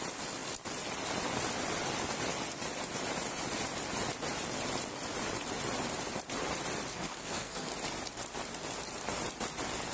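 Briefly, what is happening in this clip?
Heavy rain falling steadily, splashing on wet ground and puddles and streaming off the roof edges.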